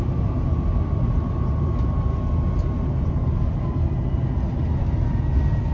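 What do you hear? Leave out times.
Volvo B7TL double-decker bus heard from inside the saloon while driving: a steady low engine and road rumble, with a faint whine that slowly drops in pitch.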